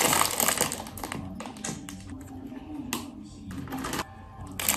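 Plastic instant-ramen packaging being handled, crinkling and crackling. It is densest in the first second, then comes in short, scattered crackles and light clicks.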